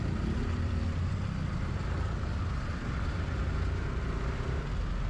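Motorcycle engine running steadily while riding, with a heavy low wind rumble on the microphone.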